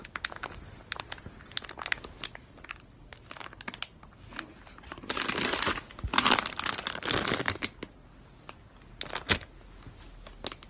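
A plastic gummy-candy bag crinkling as a baby handles it: scattered crackles, with a longer, louder bout of rustling about five to seven seconds in.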